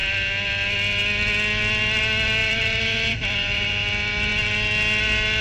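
Formula Mazda race car's rotary engine at full throttle, heard from the cockpit, its pitch rising as the car accelerates. A little past halfway the sound dips and the pitch steps down in a quick upshift, then climbs again.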